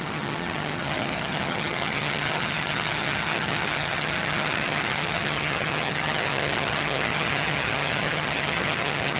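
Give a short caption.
Heavy hailstorm.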